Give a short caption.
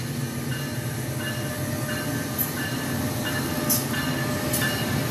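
NJ Transit ALP-46A electric locomotive and its bilevel coaches rolling past at close range.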